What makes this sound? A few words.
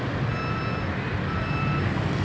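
reversing alarm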